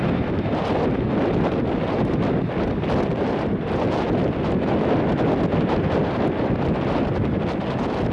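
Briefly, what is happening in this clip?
Jet airliner engines running as a Boeing 787 taxis and lines up on the runway, heard through gusty wind noise on the microphone.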